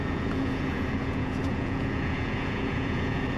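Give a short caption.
Gas drilling rig running: a steady mechanical drone with a constant hum, broken by a few sharp knocks.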